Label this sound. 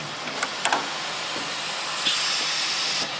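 assembly line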